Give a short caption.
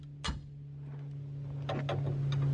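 Mallet tapping on a 9/16 wrench to break loose a seized rear brake caliper mounting-bracket bolt.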